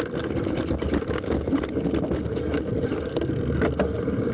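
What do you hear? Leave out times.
Mountain bike rolling fast down a dry dirt forest trail: a steady rush of tyre and ride noise, broken by frequent sharp rattles and knocks from the bike over bumps.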